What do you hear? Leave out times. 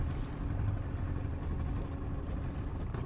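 A boat's motor running steadily with a low rumble, with scattered short knocks over it.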